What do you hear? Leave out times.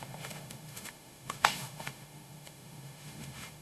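Hands handling a hardcover DVD digibook on a wooden table: faint scrapes and taps as the book is turned over.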